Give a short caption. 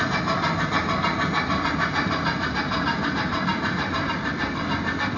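OO gauge model freight train running past over pointwork, with a rapid rhythmic clicking of wagon wheels on the rails, getting gradually quieter.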